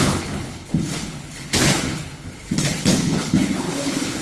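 Shiny metallic gift-wrapping paper rustling and crinkling as it is torn and pulled off a box, in irregular bursts, the loudest just under two seconds in.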